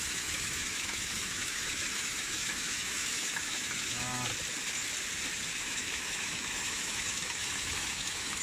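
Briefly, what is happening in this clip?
Small hailstones mixed with rain falling steadily on a wooden deck: a dense, unbroken hiss.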